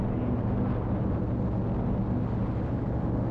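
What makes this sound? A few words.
paramotor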